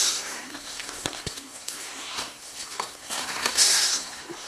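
Scattered light taps and clicks with bursts of rustling, the loudest about four seconds in: a baby coati scrambling and jumping about on a quilted bedspread, among a wooden drumstick and a plastic ball.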